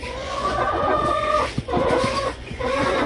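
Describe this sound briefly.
Chickens calling in the coop.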